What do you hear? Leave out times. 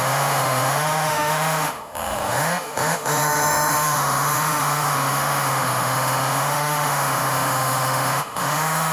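Ported Homelite two-stroke chainsaw running at full throttle on a stock chain, cutting through a large log.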